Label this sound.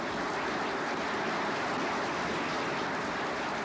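applause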